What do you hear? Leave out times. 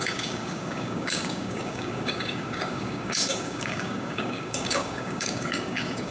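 A person chewing Korean spicy rice cakes (tteokbokki): faint, irregular mouth clicks and smacks, a few of them sharper than the rest.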